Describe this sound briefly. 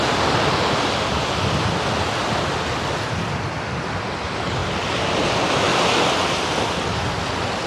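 Black Sea surf.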